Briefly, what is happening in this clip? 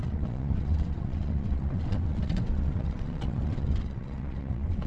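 Car driving, heard from inside the cabin.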